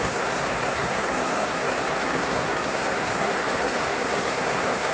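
Cluster beans (gavar) sizzling steadily as they stir-fry in hot oil in a frying pan.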